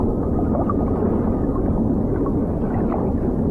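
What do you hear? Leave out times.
Muffled underwater noise picked up by a submerged camera: a steady low rumble of moving water with faint scattered clicks.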